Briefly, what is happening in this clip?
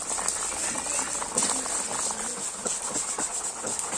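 A pot of thin curry gravy bubbling at the boil, with a steady crackle of small pops and clicks.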